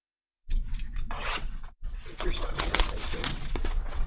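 Cellophane shrink-wrap being torn and crinkled off a sealed trading-card box, in two stretches of crackling with a brief break about two seconds in.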